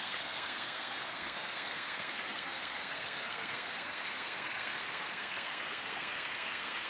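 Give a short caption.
Rocky stream rushing and splashing over stones in small cascades: a steady, unbroken rush of water that starts at once and holds level throughout.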